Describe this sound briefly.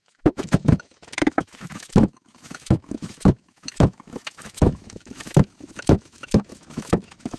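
A shovel scraping through wet mud.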